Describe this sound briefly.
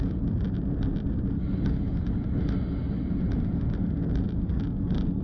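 Diesel locomotive running steadily as it rolls along the track, heard from its open outside walkway, with frequent short sharp clicks and rattles over the low engine drone.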